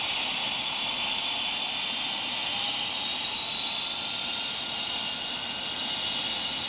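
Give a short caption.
Airbus EC135's Turboméca Arrius turboshaft engine starting up.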